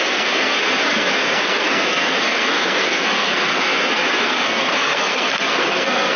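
Steady, even background hiss with no voices, and a faint click about five seconds in.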